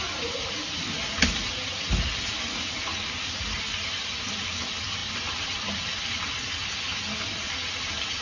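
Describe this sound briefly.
Steady sizzling hiss of food frying in oil, with a few light clicks and knocks as a knife cuts bitter melon.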